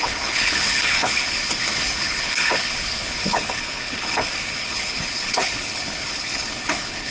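Chicken with ginger-garlic paste sizzling as it fries in a pan, with a spoon knocking and scraping against the pan about once a second as it is stirred.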